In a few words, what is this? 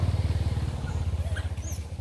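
motorcycle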